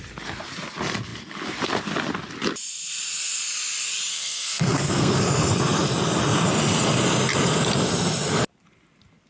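Backpacking gas canister stove being lit: after a few handling clicks and rustles the gas valve opens with a steady hiss, a sharp igniter click comes about five seconds in, and the burner catches and runs with a fuller steady rushing flame noise, which cuts off suddenly near the end.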